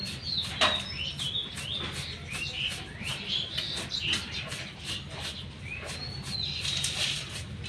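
Small birds chirping, a steady run of short, quick chirps and warbles.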